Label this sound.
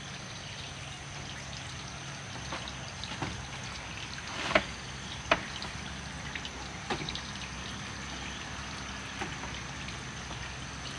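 strikes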